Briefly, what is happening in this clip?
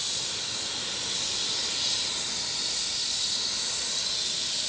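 Compressed-air paint spray gun spraying primer: a steady hiss that stops and starts as the trigger is released and squeezed.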